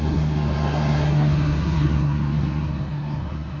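A car driving past, its engine and road noise swelling to the loudest about one and a half seconds in and fading away, over a steady low hum.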